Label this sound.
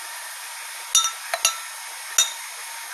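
glass clink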